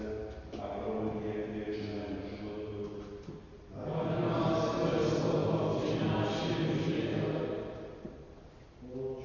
Maria Angelica church of Capuchine Monastery
Mass at the Capuchine Monastery at Nový Svět, celebration of Saint Kyril and Methodeus, Czech Patrons.